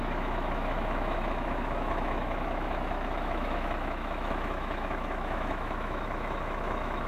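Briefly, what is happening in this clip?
Caterpillar diesel engine of a 2004 Peterbilt front-load garbage truck idling steadily.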